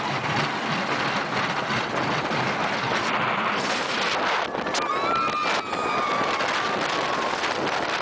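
Wind rushing over the microphone and the rumble of a wooden roller coaster train running along its track, heard from a seat in the train. About four and a half seconds in, a rider gives a long high scream that slowly falls in pitch and fades.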